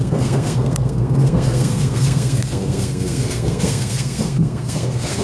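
Cabin noise of an HB-E300 series hybrid train running along the line: a steady low drone, with a sharp click about a second in.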